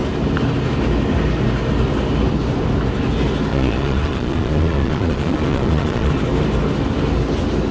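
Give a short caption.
Dark brown pencil scratching faintly and steadily on paper as small patches of stones are drawn in.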